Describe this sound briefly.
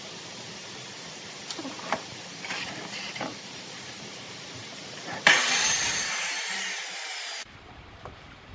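Pencil scratching on a wooden board.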